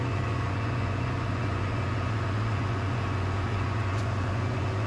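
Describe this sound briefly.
A Bombardier BR-160 snowcat's engine running at a steady speed while the machine pushes snow with its front blade. It makes a constant low drone that does not change much.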